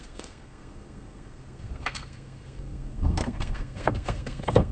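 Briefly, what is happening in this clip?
Close-up handling of a robot vacuum's plastic dustbin and filter.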